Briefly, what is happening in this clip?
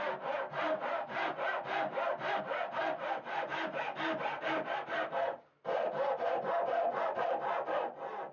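Thin-bladed hand saw cutting through a wooden branch in quick strokes.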